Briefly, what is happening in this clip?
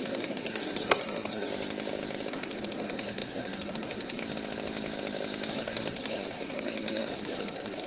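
Husqvarna chainsaw idling steadily, with no revving.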